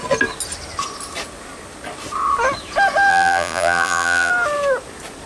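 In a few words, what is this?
rooster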